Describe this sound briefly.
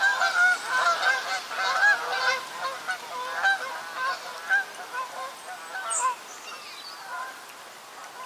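Flock of geese honking, many short calls overlapping.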